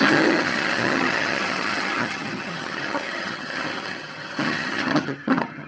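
Radio static from the Sanwa 4002 receiver as its tuning knob is turned between stations: a steady rushing hiss, broken near the end by a few short stutters as the dial crosses a station.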